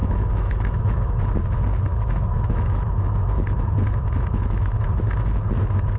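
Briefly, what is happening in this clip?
Steady wind rumble on the microphone of a camera riding on a racing bicycle, with a thin steady tone and scattered small clicks over it.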